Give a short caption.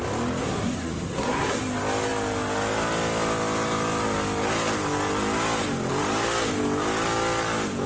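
Can-Am ATV's V-twin engine revving up and down over and over, with short drops back toward idle, as it fights to pull out of thick mud it is stuck in.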